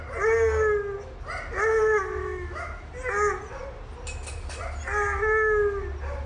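A Bluetick Coonhound howling in a run of about five drawn-out bawling calls, each under a second long, several dropping in pitch at the end.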